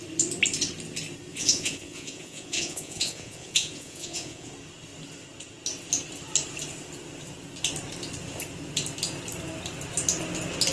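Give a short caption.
Mung dal kachoris deep-frying on low heat in oil in an aluminium kadhai.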